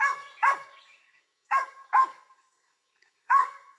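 A cur squirrel dog barking at a squirrel it has spotted up in the trees: five sharp barks, two quick pairs and then a single one.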